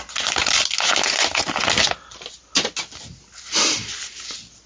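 Paper wrapper of a repacked baseball card pack being torn open and crinkled, a dense crackle for about two seconds, then a few faint rustles and clicks as the cards come out.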